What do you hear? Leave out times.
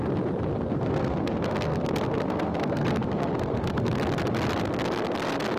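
Loud, steady rush of wind and road noise from a moving vehicle, with wind buffeting the microphone; the low rumble swells and eases in stretches.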